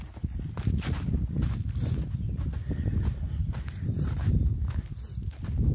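Footsteps of people walking on a sandy, rocky dirt trail at a steady pace, over a low rumble.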